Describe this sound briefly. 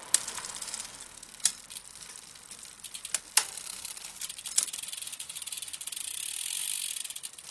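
Bicycle drivetrain turned by hand: the chain runs over the chainrings through a Shimano XTR M950 front derailleur, with sharp clicks a few times.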